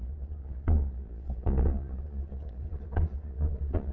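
Aerial fireworks shells bursting: a fast, uneven run of deep booms and cracks, about ten in four seconds, several coming in quick clusters.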